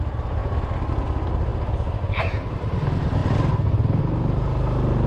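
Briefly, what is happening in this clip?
Small motorbike engine running steadily as it rides along a lane.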